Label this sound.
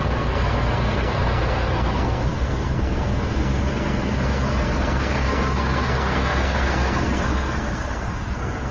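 tractor engine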